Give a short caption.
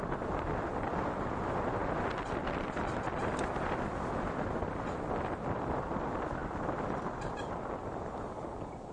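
Motorcycle riding noise: wind rushing over the microphone together with the running engine.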